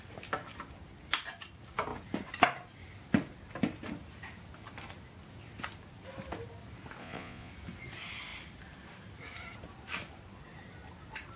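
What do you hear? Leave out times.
A socket ratchet and hammer working the U-bolt nuts on a leaf-spring rear axle.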